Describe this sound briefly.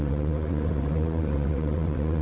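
Jet airliner cabin noise in cruise, heard from a window seat: a loud, steady rush of engine and airflow noise, heavy in the low end, with a faint steady hum.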